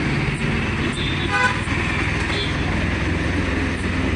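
Steady roadside traffic rumble with a short vehicle horn toot about one and a half seconds in.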